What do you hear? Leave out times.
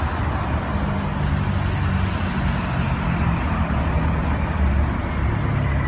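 Steady low rumble of road traffic.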